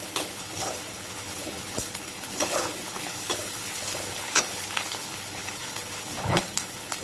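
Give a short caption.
Sliced onions sizzling in hot oil in a kadhai while a metal spatula stirs them, scraping and knocking against the pan.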